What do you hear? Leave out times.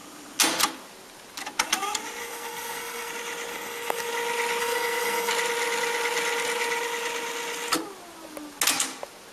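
JVC KD-A11 cassette deck's transport keys clunking and the tape fast-winding: three stretches of a whine that rises as the reels spin up and falls away as each wind is stopped, with sharp key clicks between them.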